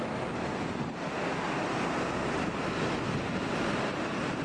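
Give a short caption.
Heavy diesel tractor-trailer trucks passing slowly, with engine running and tyres rumbling.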